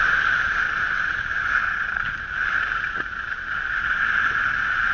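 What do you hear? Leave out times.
Skis sliding and scraping over packed snow, swelling and fading with each turn, with a few sharp clicks along the way.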